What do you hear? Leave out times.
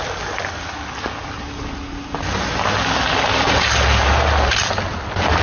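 Pickup truck engine running and tyres rolling over gravel as the truck drives over a plastic toy blaster. The engine rumble swells and fades over several passes, with a few sharp cracks.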